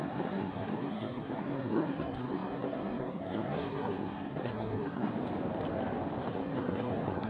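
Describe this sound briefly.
Steady rumbling noise of an airport terminal corridor heard while walking through it, with a few faint ticks.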